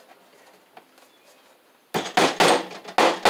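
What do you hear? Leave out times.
Hammer tapping cable staples into plywood to fasten electrical cable.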